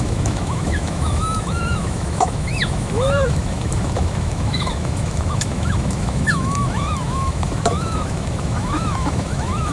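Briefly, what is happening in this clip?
A wet, cold baby monkey giving short squeaking calls over and over, each rising and falling in pitch, over a steady low rumble.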